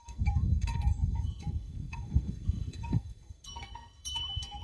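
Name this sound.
wind chime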